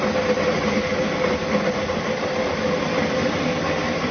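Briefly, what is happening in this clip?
Belt-driven spice crushing mill (a hopper-fed pulveriser powered by an electric motor) running steadily: a loud, continuous mechanical hum and rattle with a constant mid-pitched tone.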